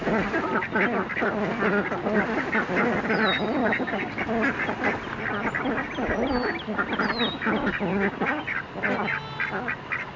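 A flock of ducks quacking continuously, many short calls overlapping one another.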